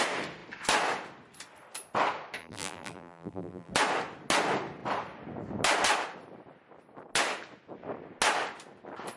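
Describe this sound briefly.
Gunshots.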